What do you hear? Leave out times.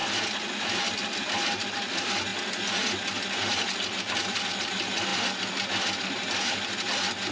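Electric drain-cleaning machine running steadily, its motor humming and the spinning cable rattling as it works through a kitchen drain line clogged with grease.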